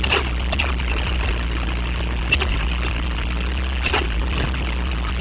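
Street ambience through a security-camera microphone: a steady low hum under an even hiss, with a few short scrapes or clicks about half a second in, near the middle and a little later.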